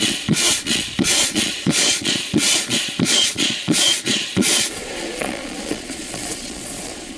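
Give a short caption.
Foot pump inflating an inflatable PVC boat.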